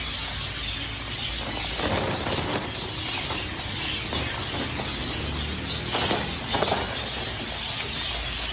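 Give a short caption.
A large crowd of diamond doves packed in wire cages, flapping and shuffling: a steady rustle of wings with frequent short flurries.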